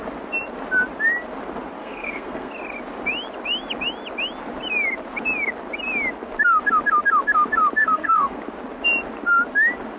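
Whistled bird-call imitations, sliding chirps and swooping calls, over the steady hiss of a 1928 record. A quicker run of short chirps from about seven to eight seconds in is the loudest part.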